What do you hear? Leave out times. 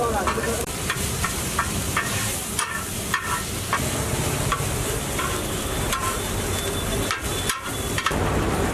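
Metal spatula scraping and clacking against a flat iron griddle (tawa) as a vegetable and spice filling is stirred and mashed, in many short irregular strokes over a steady sizzle of frying.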